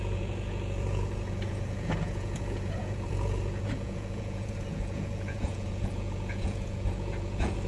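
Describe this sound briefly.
Farm tractor's diesel engine running steadily under load.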